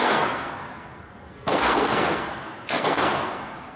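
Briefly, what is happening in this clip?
Gunshots in an indoor shooting range, each ringing out with a long echo off the hall.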